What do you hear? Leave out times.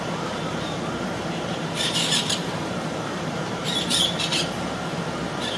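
Parakeets giving short, shrill chattering calls in several brief bursts.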